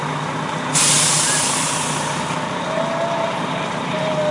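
Fire engine's engine running as it creeps along, with a sudden sharp air-brake hiss about half a second in that fades away over a second or so.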